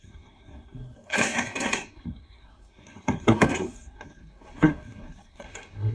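Plastic toy kitchen cups and dishes being handled: a few separate knocks and rattles.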